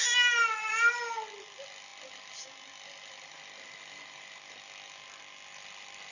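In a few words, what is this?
cry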